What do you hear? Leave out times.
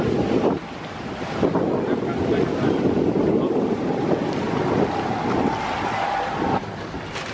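Wind buffeting the microphone over the steady rumble of speedboat engines and water sloshing against the hulls, broken by two sudden shifts in the sound.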